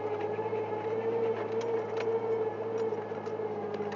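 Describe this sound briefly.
1988 Chevy S10 4x4's 2.8-litre V6 pulling under way on a dirt trail, heard from inside the cab.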